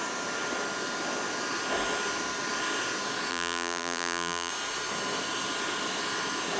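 Hot air gun switched on and running: a steady fan rush with a faint whine that rises slightly as the motor spins up, then holds level, blowing heat onto a clear plastic sheet to soften it.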